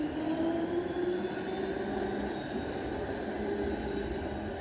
Sound effects > Vehicles
tram sunny 02
motor, sunny, tram